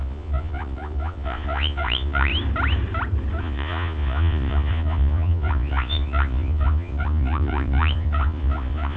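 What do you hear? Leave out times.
An edited-in sound track of rapid, high squeaky chirps in quick clusters over a low steady hum.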